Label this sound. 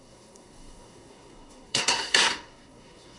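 pan and bowl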